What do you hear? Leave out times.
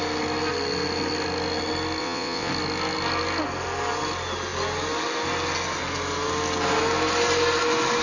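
Petrol brushcutter engine running at a steady high speed.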